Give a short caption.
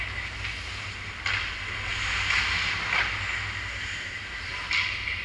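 Ice hockey skate blades scraping and carving on rink ice.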